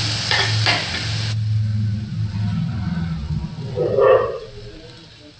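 Metal spoon stirring and scraping split moong dal as it roasts in a little ghee in a kadhai on low flame, with a faint sizzle and a couple of sharp clicks of the spoon on the pan. The sizzle stops about one and a half seconds in, and the sound fades away toward the end.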